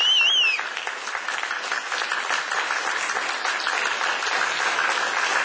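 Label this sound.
audience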